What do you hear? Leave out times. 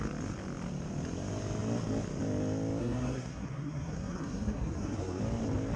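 Yamaha off-road dirt bike engine revving up and down under hard riding, heard from a helmet camera.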